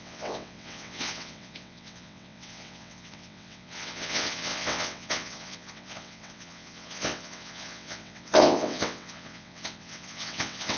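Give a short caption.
Plastic mailer bag crinkling and rustling as it is handled and worked open.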